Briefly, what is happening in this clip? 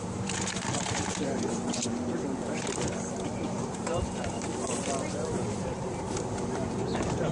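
Live bass being handled in a plastic weigh basket: a few short splashing, rattling bursts of water and fish.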